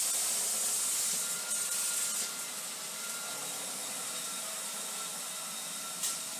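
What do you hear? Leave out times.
Dyson Cinetic Big Ball Animal Pro canister vacuum running, a steady high whine with a rushing hiss of suction as its floor head passes over a hard tile floor picking up debris.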